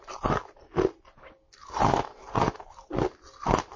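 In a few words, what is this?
chewing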